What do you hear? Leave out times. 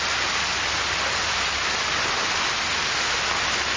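Heavy rain mixed with golf-ball-sized hail pouring onto pavement and grass in a severe thunderstorm: a loud, dense, unbroken hiss.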